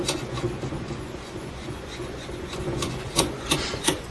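Fine abrasive being stroked along a hatchet's edge on a guided angle sharpener: scratchy rubbing with sharp ticks, more of them near the end. The sharpener finds the sound strange and can't place it; the abrasive is oiled, not running dry.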